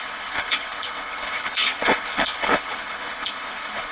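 Metal spoon clicking against the glass bowl and plate while whisked yogurt is spooned onto the chaat: about seven light, irregular ticks, the loudest a little under two seconds in, over a faint steady hum.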